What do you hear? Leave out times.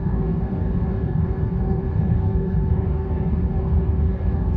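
Airbus A320's CFM56 turbofan engines at taxi idle, heard inside the cabin: a steady whine over a low rumble.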